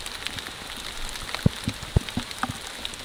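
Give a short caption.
Steady rain falling on a forest: an even hiss with scattered close drips and drop hits.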